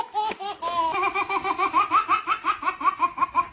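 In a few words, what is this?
baby laughter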